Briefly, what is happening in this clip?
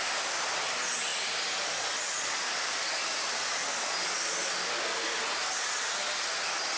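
A pack of radio-controlled 2WD off-road buggies racing, their electric motors whining and tyres hissing on the dirt, as a steady high-pitched hiss.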